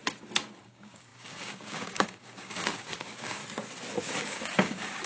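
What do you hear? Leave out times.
Bubble wrap crinkling and rustling as it is handled and pulled about.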